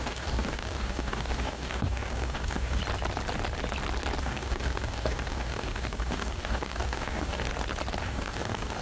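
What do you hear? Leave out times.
Rain pattering steadily on an umbrella overhead.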